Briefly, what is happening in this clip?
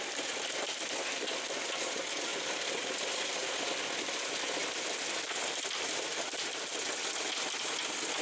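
Hail mixed with heavy rain pelting a corrugated roof: a dense, steady clatter of countless small hits that never lets up.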